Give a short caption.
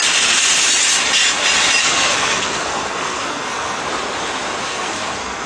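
Freight train of open box wagons rolling past on the rails.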